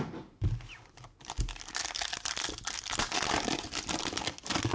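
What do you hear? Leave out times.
Plastic wrap and foil card-pack wrappers being crinkled and torn, with light knocks and clicks from handling a cardboard trading-card box.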